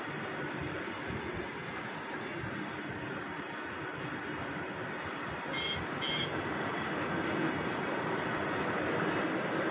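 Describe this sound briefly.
Freight train's loaded open box wagons rolling past close by, a steady heavy rumble and clatter of steel wheels on the rails.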